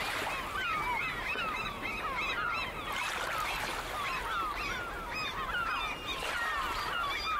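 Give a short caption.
A large flock of birds calling without pause, many short falling calls overlapping one another, fairly faint.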